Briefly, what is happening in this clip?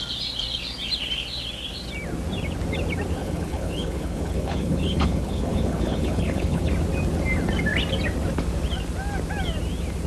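Outdoor country ambience: small birds chirping over and over in short calls.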